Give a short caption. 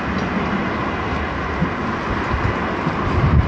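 Wind buffeting the camera microphone in gusts, over a steady rushing background noise, while a South Western Railway class 450 Desiro electric train approaches in the distance.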